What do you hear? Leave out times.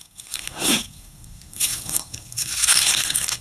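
Clear slime packed with clear beads being squeezed and stretched by hand, giving irregular crunchy crackling and popping in clusters with short pauses.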